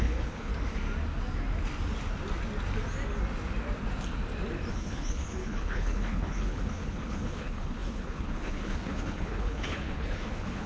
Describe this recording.
pedestrians, two women talking, construction works in the distance, the city, the country & me: june 18, 2013